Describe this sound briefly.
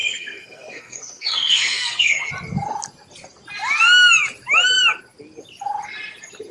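High-pitched animal calls: a few clear falling cries and two short rising-and-falling calls.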